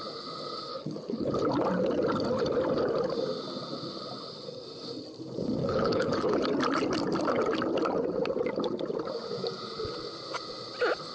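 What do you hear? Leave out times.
Scuba diver breathing underwater through a regulator.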